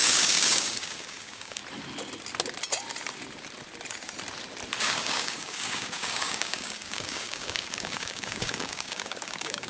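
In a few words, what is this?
plastic packet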